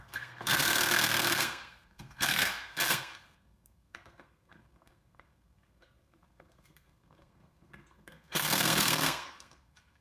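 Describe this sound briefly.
Cordless power driver running lock nuts down onto the door-hinge bolts in bursts.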